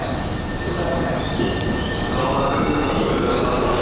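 Tobu 30000 series electric train moving alongside the platform, its running noise growing louder, with a high steady whine over the rail noise.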